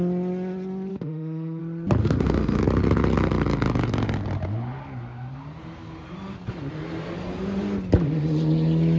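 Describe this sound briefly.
Rally car engines revving hard, the pitch climbing steeply as they accelerate and dropping sharply between pulls, with some tyre squeal as a car drifts. The sound breaks off abruptly a few times where clips are cut together.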